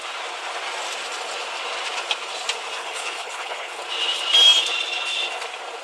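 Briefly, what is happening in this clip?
Hot oil sizzling steadily in a large iron kadai as battered mushroom pakodas deep-fry, with a few short louder bursts now and then.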